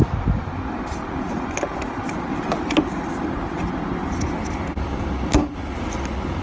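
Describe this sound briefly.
Plastic connectors being handled and fitted onto a fuel pump assembly's top.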